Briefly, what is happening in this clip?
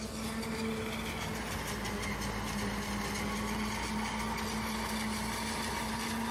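New Holland tractor running under load, driving a silage harvester that is cutting and chopping standing maize.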